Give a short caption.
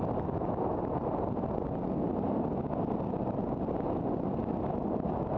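Steady road and engine noise of a car driving, heard from inside the car, with a faint steady hum running through it.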